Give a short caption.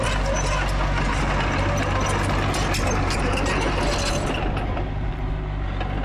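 Mini bulldozer engine running steadily under work, its pitch shifting a few times, with scattered sharp clanks over the top.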